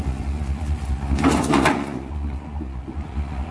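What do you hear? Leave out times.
Hitachi EX200 excavator's diesel engine running steadily under load as the machine tracks up onto a lowbed trailer.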